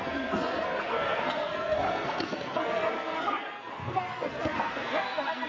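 Foam dodgeballs bouncing and knocking on a hardwood gym floor during dodgeball play, with players' voices calling out over it in a large, echoing hall.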